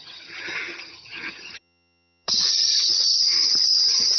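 Insect chorus: a loud, steady, high-pitched buzz that comes in abruptly a little past halfway, after a brief silent gap. Before it only a quieter outdoor background with faint taps.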